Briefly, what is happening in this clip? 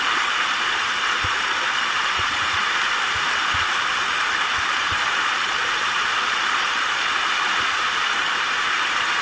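Steady rushing of river water running through a small riffle.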